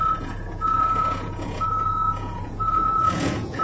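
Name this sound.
backup alarm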